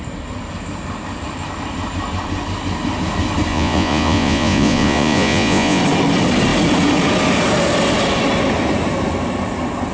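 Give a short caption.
Network Rail Multi-Purpose Vehicle passing.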